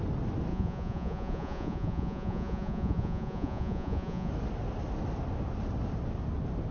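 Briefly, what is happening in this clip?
Wind buffeting a camera microphone on a moving car, mixed with road and tyre noise.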